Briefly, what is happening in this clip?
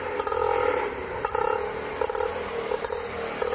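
Auto rickshaw running.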